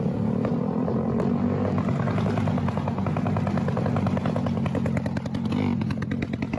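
Fireworks crackling and popping in a rapid, fairly even string of sharp bangs that grows denser about two seconds in, over a steady low hum.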